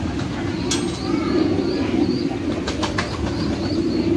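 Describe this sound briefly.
Mukhi pigeons cooing in a low, continuous murmur.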